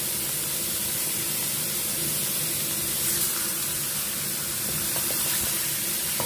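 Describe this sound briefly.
Whole fish frying in hot oil in a frying pan.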